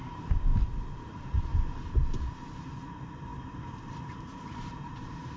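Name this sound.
person sitting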